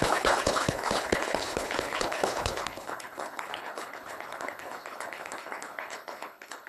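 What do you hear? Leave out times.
Wedding guests applauding in a hall.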